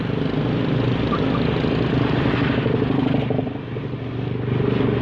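Small motorcycle engine running at riding speed, with road and wind noise. The engine note eases off about three and a half seconds in and picks up again.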